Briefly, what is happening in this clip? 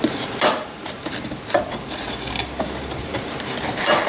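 Thin 3 mm aluminium plate clinking and scraping as it is handled and moved on the milling machine's bed, with irregular sharp metallic knocks.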